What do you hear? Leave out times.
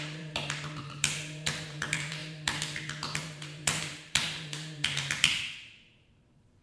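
Body percussion: fingers tapping rapidly on the cheeks and chest in three long runs, over a steady low hummed tone.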